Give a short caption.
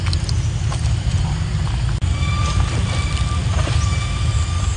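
A steady low rumble throughout.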